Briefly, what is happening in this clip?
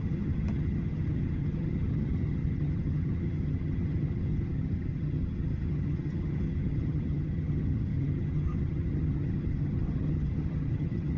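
Boeing 737-800 cabin noise: the steady low rumble of the engines and airflow, with a faint steady high whine.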